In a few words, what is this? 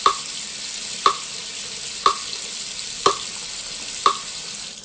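wood block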